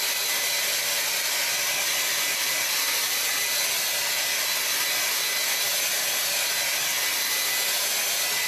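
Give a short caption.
Handheld hair dryer running steadily, blown over a wet watercolour painting to dry it: an even rush of air with a faint high whine.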